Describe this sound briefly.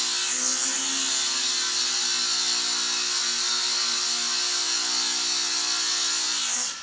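Hanging flex-shaft rotary tool running steadily, its drill bit grinding into a pebble in a dish of water.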